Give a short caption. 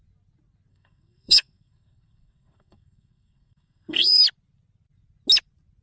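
Slaty-breasted rail (sintar) calling.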